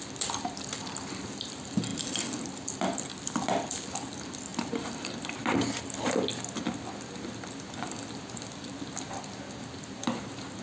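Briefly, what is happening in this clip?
Mouth sounds of biting and chewing chunks of Cambrian clay coated in wet clay paste: irregular sharp clicks and bites, sometimes several in quick succession, over a steady low hum.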